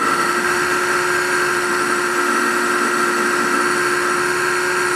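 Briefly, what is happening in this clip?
70mai Air Compressor, a portable 12-volt electric tyre inflator, running with a steady, even hum while it pumps up a car tyre.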